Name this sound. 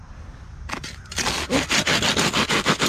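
handsaw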